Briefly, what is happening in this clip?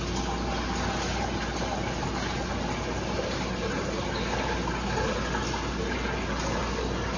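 Kitchen tap running steadily into a metal strainer in the sink, cold water rinsing cooked vermicelli noodles.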